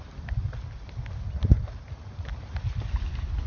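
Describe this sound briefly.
Footsteps on an asphalt path, a run of short, light knocks, over a steady low rumble.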